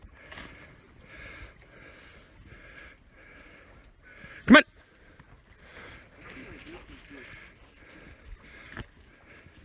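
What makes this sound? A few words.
dog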